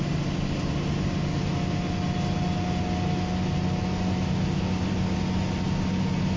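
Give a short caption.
Cummins ISL straight-six diesel of a 2008 Gillig Phantom transit bus running at highway speed, heard from inside the bus.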